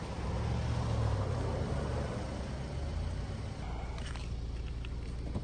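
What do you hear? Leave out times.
A 2018 Mercedes-Benz C300's 2.0-litre turbocharged four-cylinder idling steadily, partly warmed up after a cold start in extreme cold.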